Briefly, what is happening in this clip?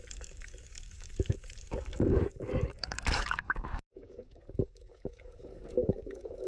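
Muffled water sounds from a camera underwater: gurgling and sloshing with many short clicks and knocks.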